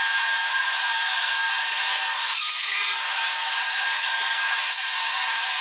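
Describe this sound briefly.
Arc welding on a steel frame.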